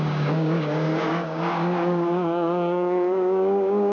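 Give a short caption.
Rally cars on a tarmac special stage, engines revving hard and dropping again as they change gear and brake for corners, one car after another with abrupt cuts between them.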